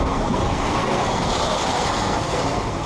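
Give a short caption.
Wind buffeting the microphone with a steady low rumble, over the wash of small waves against rocks at the water's edge.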